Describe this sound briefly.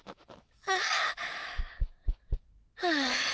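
A woman's voice making breathy, contented sighs and soft moans of pleasure, the last one falling in pitch.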